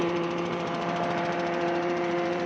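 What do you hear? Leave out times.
Corn silage chopper driven by a 10 hp air-cooled Kirloskar diesel engine running, the engine note sagging and picking up again as it takes load, with sharp cracks of the blades cutting through green corn stalks.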